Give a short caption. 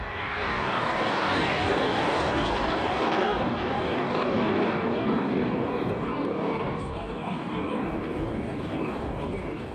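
Jet roar of an eight-ship formation of KAI T-50 trainer jets, each with a single General Electric F404 turbofan, flying past.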